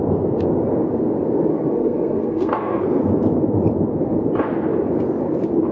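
Fireworks display: a continuous rumble of shells bursting, with three sharper bangs about three seconds in, again a couple of seconds later, and near the end.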